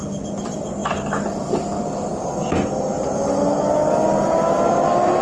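A few clicks of the button on top of a small desktop air cooler, then its fan motor starts up with a whine that rises slowly in pitch and grows louder.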